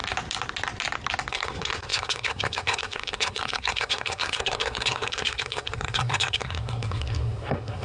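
Aerosol spray paint can being shaken hard, its mixing ball rattling inside in rapid clicks, several a second, to mix the paint before spraying. The rattling stops a little over five and a half seconds in, and one sharp click follows near the end.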